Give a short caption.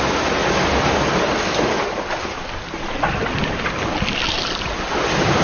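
Ocean surf: waves breaking and washing in.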